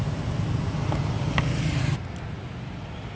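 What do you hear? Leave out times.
Motorbike engine idling low and steady.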